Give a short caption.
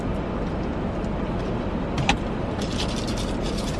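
Steady hum inside a car cabin with the engine idling.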